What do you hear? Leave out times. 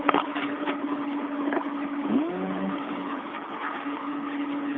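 Steady hiss of a narrow-band space-to-ground radio channel with a constant low hum and a few scattered clicks, and faint snatches of voice on the loop.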